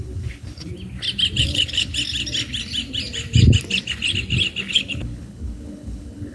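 A bird calling in a fast run of repeated high notes for about four seconds, starting about half a second in. A single low thump about halfway through.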